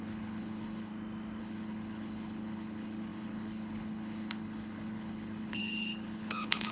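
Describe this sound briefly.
HIFU handpiece firing two treatment lines: each starts with a short beep.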